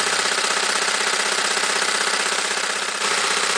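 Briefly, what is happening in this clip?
Frister Rossmann Cub 4 electric sewing machine running at speed, its needle stitching rows of decorative and zigzag test stitches through fabric.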